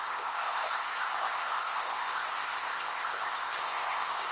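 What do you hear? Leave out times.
Shallow stream running over stones, a steady rush of water.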